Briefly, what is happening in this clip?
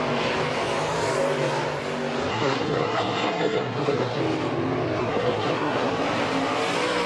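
Engines of several dirt late model race cars running together as they circle the oval, their pitch rising and falling continuously.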